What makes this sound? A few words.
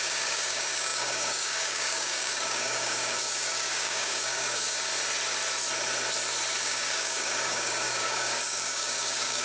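belt sander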